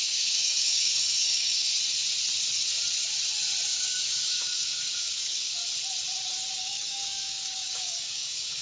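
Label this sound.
cicadas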